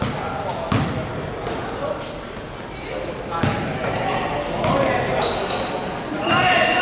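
A basketball bouncing in irregular thuds on a hard sports-hall floor, with players' shouts echoing around the gym. A referee's whistle sounds near the end, briefly once and then in a longer, louder blast.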